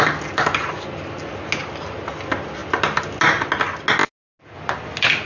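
Metal spoon clicking and scraping against a ceramic bowl as it mashes firm, fridge-cold butter, in irregular taps that come thicker about three seconds in. The sound cuts out completely for a moment just after five seconds.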